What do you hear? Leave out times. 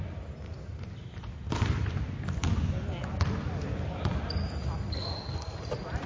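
Basketball bouncing on a wooden indoor court, a run of sharp thuds, in a large hall, with players calling out.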